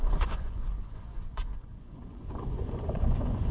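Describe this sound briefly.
Wind buffeting the microphone and tyre rumble of a mountain bike riding a dirt trail and a narrow wooden plank, with a few sharp knocks and rattles from the bike.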